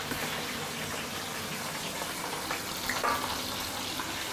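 Mackerel shallow-frying in hot oil in a stainless steel pan: a steady sizzle of bubbling oil. A brief knock about three seconds in, as a pan is set down on the hob.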